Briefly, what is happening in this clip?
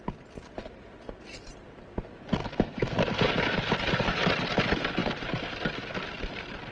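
Horse-drawn carriage setting off: a few scattered clicks and knocks.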